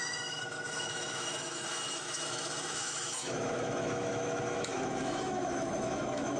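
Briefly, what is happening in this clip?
Ryobi 9-inch band saw running, its blade cutting a curve through half-inch plywood with a steady hiss over the motor's hum.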